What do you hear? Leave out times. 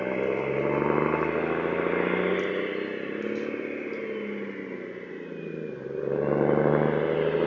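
1975 Dodge Big Horn truck's KTA600 diesel pulling hard under acceleration.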